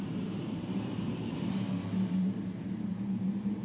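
BriSCA F1 stock cars racing round a shale oval track, their V8 engines making a loud, steady drone.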